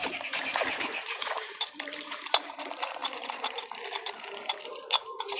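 A fishing slingshot is loosed at a fish in the pond: sharp snaps about two and a half seconds in and again about five seconds in, over a steady crackle and rustle of clicking.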